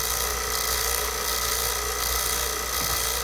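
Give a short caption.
Electric vacuum pump running steadily, pulling a vacuum on a jar that holds a little water and ice, with a steady motor hum and whine.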